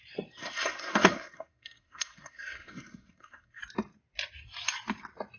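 A tool run along the EMT conduit floor bars under a flow-through worm bin, scraping vermicompost loose to harvest it: irregular crunchy scraping with sharp metallic clicks.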